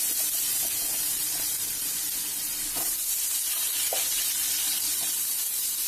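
Freshly added potato slices frying in hot mustard oil in a kadai: a steady high sizzle, with a few small crackles from the oil.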